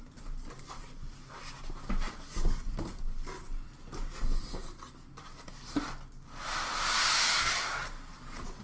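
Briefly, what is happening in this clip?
A cardboard shipping box being opened by hand and its foam packing pulled off a boxed card set.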